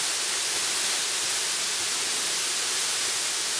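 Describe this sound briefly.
Waterfall: a steady, even rush of falling water.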